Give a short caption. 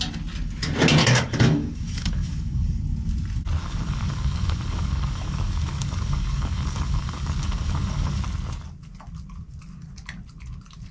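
Crackling, crinkling and snapping of kindling as a fire is lit in a small wood stove.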